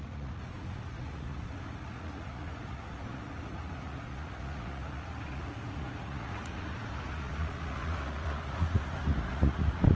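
Vintage Super Electric metal box fan running steadily: a constant rush of air over a low electric-motor hum. The motor has a slight bearing rattle.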